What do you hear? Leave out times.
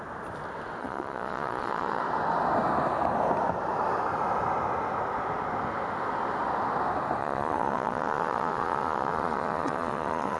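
Road traffic going by.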